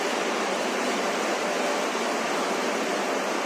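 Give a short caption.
Steady machinery noise in a municipal solid waste sorting plant: an even, rushing din with a faint steady hum underneath, unchanging throughout.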